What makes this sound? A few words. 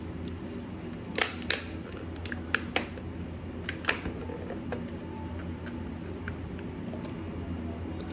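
candles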